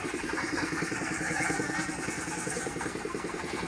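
Small engine driving a concrete-block (batako) making machine, running steadily with an even, fast beat.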